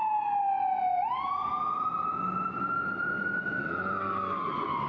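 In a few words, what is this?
siren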